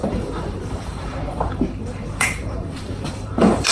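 Hands clapping: one light, sharp clap about two and a half seconds in, then two louder claps close together near the end.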